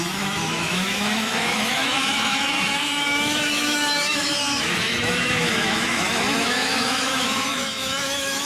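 Several gas-powered 5th-scale RC off-road trucks' small two-stroke engines running at once, their buzzing pitches rising and falling as they rev up and back off.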